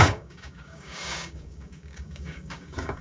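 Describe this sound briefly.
Small clicks of a blade cutting around the outer jacket of an NMEA 2000 micro cable and of the cable being handled.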